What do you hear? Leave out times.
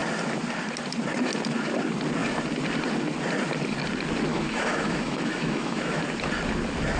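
Mountain bike running fast down a dirt forest trail: tyre noise and clicks and rattles from the bike.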